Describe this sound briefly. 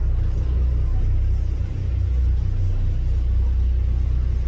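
Sightseeing cruise boat's engine running underway: a steady, loud low rumble.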